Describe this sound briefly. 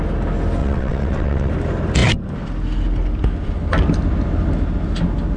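Farm machinery engine running steadily while fertiliser is spread, its sound changing abruptly several times.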